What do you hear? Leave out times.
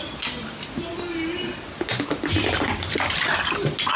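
Close mouth sounds of someone drinking soda from a 2-litre plastic bottle: gulps, lip smacks and clicks of the bottle being handled.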